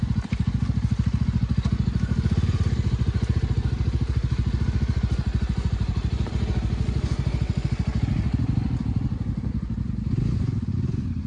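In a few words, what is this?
motorcycle engine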